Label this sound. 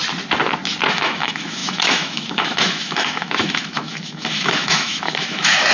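paper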